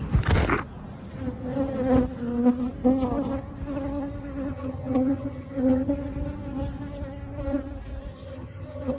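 Honeybees buzzing at their nest entrance in a wall, a steady low hum that swells and fades as bees fly close to the microphone. A brief loud rustle in the first second.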